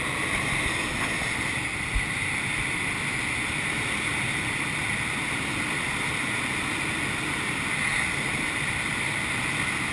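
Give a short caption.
Steady rush of air over a glider's canopy and fuselage in gliding flight, with no engine, and a few brief clicks from the cockpit.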